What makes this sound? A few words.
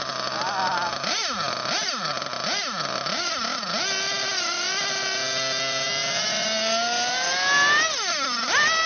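nitro engine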